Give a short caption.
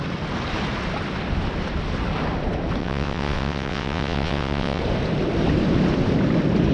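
Wind noise on the microphone over a steady rush of distant surf breaking on the offshore reef.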